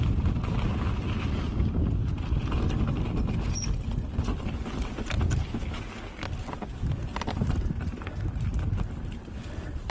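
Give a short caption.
Mountain bike riding fast down a dirt forest singletrack, heard from a camera on the bike or rider: steady wind rush over the microphone with tyre roar and the rattle and knocks of the bike over roots and bumps.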